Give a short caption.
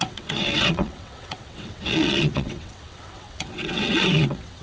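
Flat file rasping across a chainsaw chain's raker (depth gauge).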